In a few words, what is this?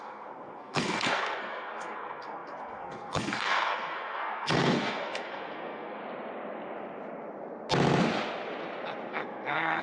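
gunfire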